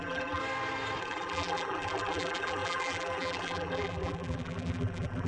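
Union Pacific freight locomotive's air horn sounding a long chord of several notes, which cuts off about four seconds in. The locomotive's engine hum and the rumble of the approaching train carry on after it.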